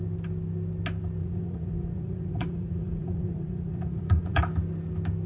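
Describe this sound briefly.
Lock pick working the pins of an ASSA Guideline cylinder lock under tension: quiet, irregular small metallic clicks and ticks, a dozen or so spread unevenly.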